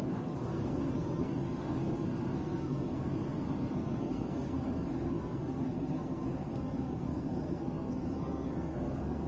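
Steady jet airliner cabin noise at cruise from a Boeing 737 window seat: an even low rumble of engines and airflow that does not change.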